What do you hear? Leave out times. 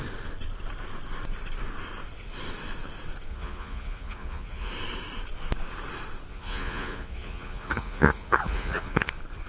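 Stand-up paddleboard paddle strokes in calm sea water.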